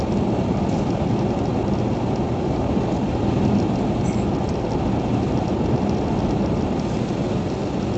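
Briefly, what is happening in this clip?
Steady rumble of tyres and engine heard from inside a car driving at highway speed on a partly wet road.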